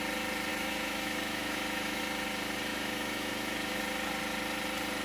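An engine running steadily at a constant speed: an even, unbroken hum with no change in pitch or loudness.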